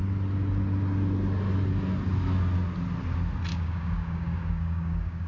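Steady low hum of an idling vehicle engine, easing slightly about halfway through, with a single short click about three and a half seconds in.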